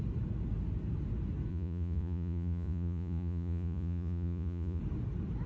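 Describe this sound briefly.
Steady, loud cabin noise of a Boeing 737-800 on approach, heard from a window seat over the wing: the CFM56 engines and the rush of air over the airframe, heaviest in the low range.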